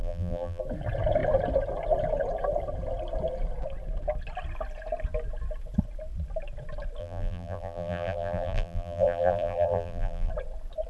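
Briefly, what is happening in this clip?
Underwater ambience in a swimming pool picked up by an underwater camera: a steady hum with churning water and bubble noise that swells louder several times, and scattered small clicks.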